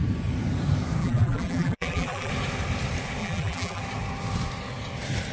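Combine harvester running steadily as it works the corn field, with wind on the microphone; the sound cuts out for an instant just over one and a half seconds in.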